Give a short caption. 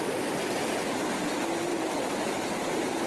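A shallow, rocky river rushing over stones in a steady rush of water.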